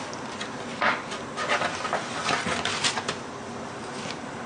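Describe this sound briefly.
Kitchen knife slitting open a paper mailing envelope, with irregular crackling and rustling of the paper as it is cut and handled.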